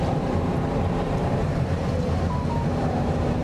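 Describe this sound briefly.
Car engine running steadily with road noise, heard from inside the moving car.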